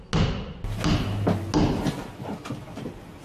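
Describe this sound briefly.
A cordless drill runs in short bursts, boring dowel holes into a timber frame. A run of sharp knocks follows.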